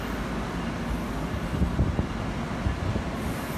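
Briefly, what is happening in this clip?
A commuter train running at the station platform.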